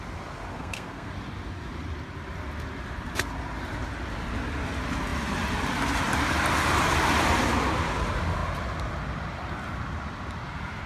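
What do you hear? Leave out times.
A car passes by on the street.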